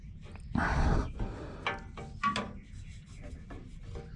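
Hand rubbing and scraping as a new oxygen sensor is put in on the exhaust, with a longer scrape about a second in and a few short sharp scrapes or squeaks near the middle.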